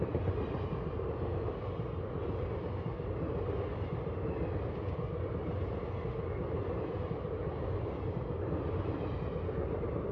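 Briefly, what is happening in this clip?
An electric-hauled Indian passenger express passing at speed.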